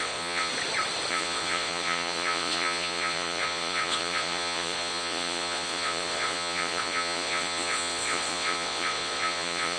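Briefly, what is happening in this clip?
Forest wildlife.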